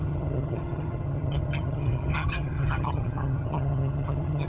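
Kubota RX-503S mini excavator's diesel engine running steadily as it digs soil, with scattered sharp clicks in the second half and one louder knock near the end.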